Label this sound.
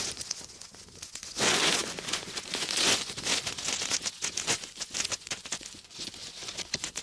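petting cat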